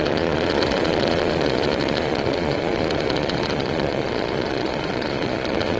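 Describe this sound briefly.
Buell 1125R's 1125 cc V-twin engine running as the motorcycle rides along, mixed with the rush of wind and road noise.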